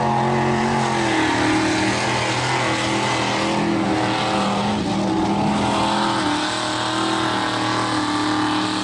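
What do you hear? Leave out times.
Small-block Chevy V8 of a mega mud truck running loud under heavy throttle, repeatedly revved up and down as the throttle is pumped, over the rushing noise of big tires churning and throwing mud.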